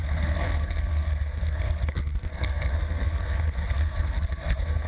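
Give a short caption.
Wind buffeting a handlebar-mounted camera's microphone as a road bike descends at high speed: a loud, steady low rumble with a thin rush of air and tyre noise above it.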